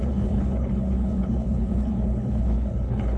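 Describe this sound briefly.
Vehicle engine running steadily while driving over a sandy dirt track, with occasional brief knocks from the bumpy ground.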